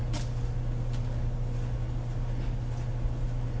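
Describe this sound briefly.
GE Spacemaker stacked dryer running with a steady hum as its drum turns, no longer squeaking now that the drum bearing has been replaced.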